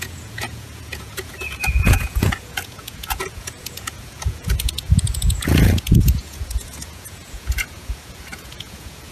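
Irregular taps and clicks of birds feeding at a wooden platform feeder, a hairy woodpecker pecking at the log and seed, with a cluster of soft thumps around the middle and one short high chirp about one and a half seconds in.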